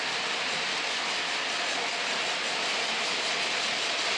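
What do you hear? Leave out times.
Lionel O gauge model trains running on three-rail track: a steady rolling rumble of metal wheels, with a Lionel steam Atlantic and its short freight train passing close by.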